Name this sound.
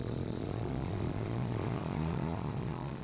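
engine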